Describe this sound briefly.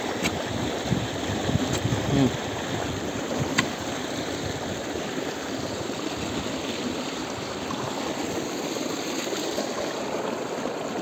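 Steady rush of irrigation water running from a pipe along a shallow field channel, with wind on the microphone. A few sharp clicks are heard now and then.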